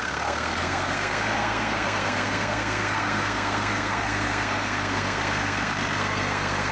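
Small vintage tractor engine running hard as the tractor drives through deep mud and out of a mud pit. It picks up revs about half a second in, then holds a steady note.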